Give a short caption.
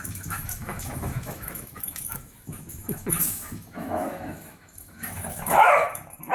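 Two beagles playing rough, with scuffling and dog play noises throughout.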